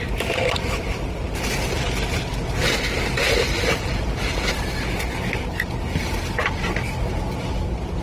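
Hand handling of a camera lens and its plastic caps: soft scrapes and a few small sharp clicks, the clearest about five and a half and six and a half seconds in, over a low steady rumble.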